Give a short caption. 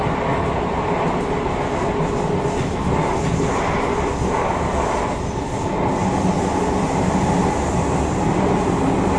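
Kawasaki Heavy Industries C151 metro train running at speed, heard from inside the carriage: a loud, steady rumble with the repeated knock of flat-spotted wheels, so bad that the traction motor cannot be heard over it.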